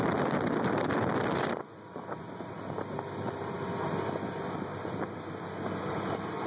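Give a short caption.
2013 Celebrity 230 bowrider's 260 hp V8 engine running at speed under a rush of wind on the microphone and water churning in the wake.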